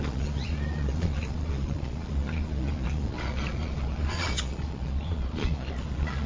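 Eating sounds: a metal fork clicking and scraping in a plastic meal-prep container, with quiet chewing, over a steady low rumble. A faint, short high squeak about half a second in.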